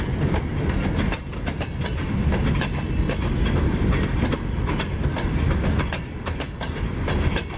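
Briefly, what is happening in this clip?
Freight train's boxcars rolling past close by: a steady heavy rumble of steel wheels on rail, with a rapid clickety-clack of wheel sets over the rail joints.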